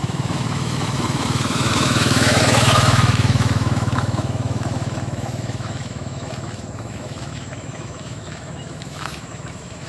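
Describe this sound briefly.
Two motor vehicles pass one after the other, unseen. Each engine hum swells as it approaches and fades as it moves away.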